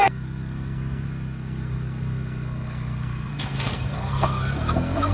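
Voices cut off abruptly under half a second in. After that, an ATV's engine runs steadily at low revs, a low even drone. From about two-thirds of the way through, a rushing noise and voices join it.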